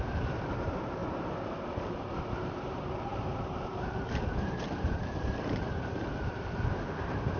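Will Mason T1S electric moped ridden at speed: wind rushing over the microphone, with a faint high whine from the electric drive that rises slowly in pitch.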